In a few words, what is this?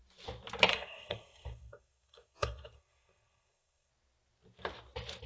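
handling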